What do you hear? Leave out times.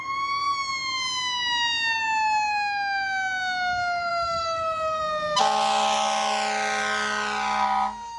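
Fire engine running code 3 with its siren wailing: each wail winds up quickly.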